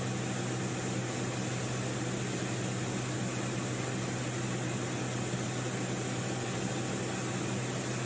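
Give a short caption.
Steady in-flight cockpit noise of an A-10 Thunderbolt II jet, engines and rushing air, loud and deep.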